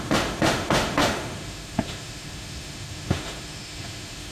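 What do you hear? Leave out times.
Hammer driving nails into wood.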